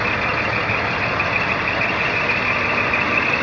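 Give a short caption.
Scania P420 skip-loader truck's diesel engine idling steadily.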